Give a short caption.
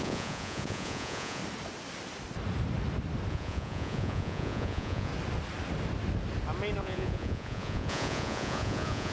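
Wind buffeting the microphone and seawater rushing and crashing along a racing sailboat's hull.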